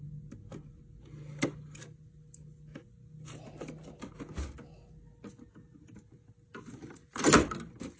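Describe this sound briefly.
Handling noise of plastic figure packaging: scattered clicks, taps and scrapes as a clear plastic case is cut open and slid apart.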